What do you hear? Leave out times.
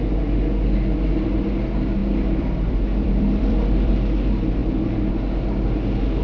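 Passenger lift car travelling between floors, heard from inside the car: a steady hum and rumble with a low drone.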